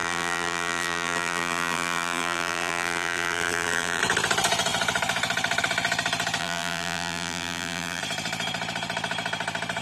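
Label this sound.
hand tractor engine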